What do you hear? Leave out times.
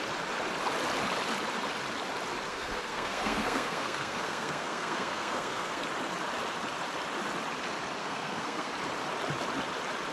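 River water flowing steadily over stones in a shallow riffle, an even, unbroken rushing sound.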